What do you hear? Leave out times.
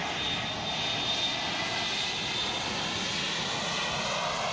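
A Boeing 737 jet passing with its engine sound sliding down in pitch.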